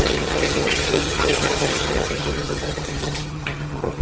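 Just-boiled water poured in a steady stream from an electric kettle into a pot of thick beer mash, adding heat and thinning the mash; the pour tails off near the end.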